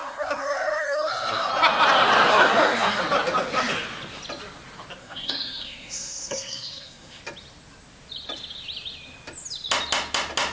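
A rooster crows, then small birds chirp in scattered bursts: a dawn chorus. A loud rushing noise follows the crow for about two seconds. Near the end comes a quick series of about five sharp knocks.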